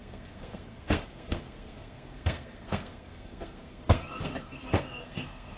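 Rubber balloon being batted back and forth by hand and by a cat's paw: about eight short taps, some in quick pairs.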